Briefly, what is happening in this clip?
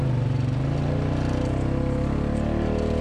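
Quad bike engine running under load in deep bog, its revs rising and falling several times.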